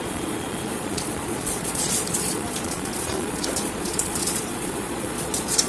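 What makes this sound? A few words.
scissors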